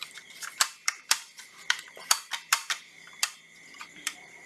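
Irregular sharp clicks and clacks of plastic and metal from the base plate and depth-adjustment mechanism of a Hitachi 18V brushless cordless circular saw (C 18DBL) being worked up and down by hand, the mechanism sticking.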